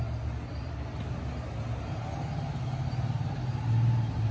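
A steady low mechanical hum, like a running motor or idling engine, growing somewhat louder about four seconds in.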